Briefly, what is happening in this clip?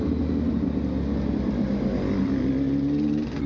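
Kawasaki Z900 SE inline-four running through an aftermarket dual-pipe exhaust with the airbox snorkel and catalytic converter removed, heard from the rider's seat. The revs climb and fall several times as the bike accelerates and changes gear, settle into a steadier cruise.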